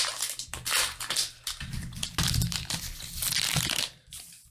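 Pokémon booster-pack foil wrapper crinkling and trading cards rustling as they are handled and flipped through, in irregular crackly strokes.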